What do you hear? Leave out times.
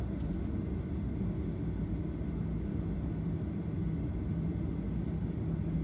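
Cabin noise of a Boeing 737-800 taxiing, its CFM56-7B engines at idle: a steady hum over a low rumble, with a few faint ticks and rattles.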